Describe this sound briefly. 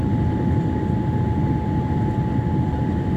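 Cabin noise inside a Boeing 787 on its landing approach: a steady low rumble of engines and airflow.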